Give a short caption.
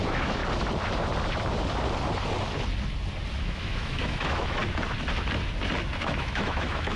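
Wind buffeting the microphone and water rushing past the hulls of an A-Class racing catamaran sailing at speed, a steady rumbling noise throughout.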